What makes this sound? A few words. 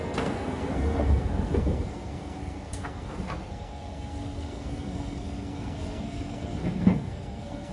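train door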